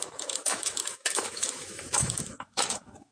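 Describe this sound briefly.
Camera handling noise: irregular light clicks, rattles and rustling.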